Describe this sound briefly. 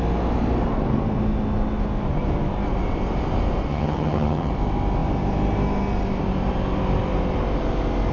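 2024 Yamaha MT-25's 250 cc parallel-twin engine under way, the revs rising and falling through a run of corners.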